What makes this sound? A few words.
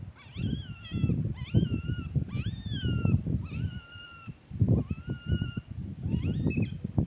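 monkey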